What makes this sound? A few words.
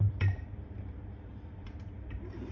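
pump parts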